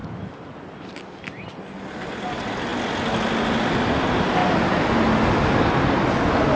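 Double-decker bus approaching and driving past close by: engine and tyre noise swells from about two seconds in and stays loud, with a low steady engine hum under it.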